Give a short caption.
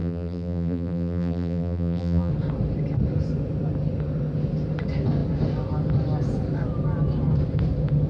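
Interior running noise of a Thameslink Class 700 electric multiple unit in motion: a steady low hum over the rumble of wheels on the track.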